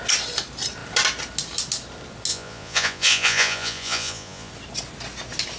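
Sharp plastic clicks and snaps from the ball joints and hinges of a plastic toy upgrade kit, turned and forced by hand. The joints are tight. The clicks come in quick clusters for about four and a half seconds, then thin out, with one more sharp click near the end.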